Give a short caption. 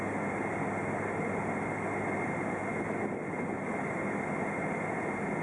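Cabin noise of a Boeing 777-200's GE90 jet engines as the airliner rolls out after landing: a steady rushing drone with a thin high whine running through it.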